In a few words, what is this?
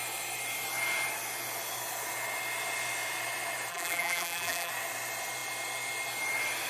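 hair dryer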